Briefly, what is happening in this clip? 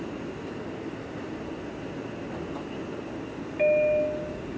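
Kawasaki M9 commuter train standing at a platform, its on-board equipment giving off a steady hum.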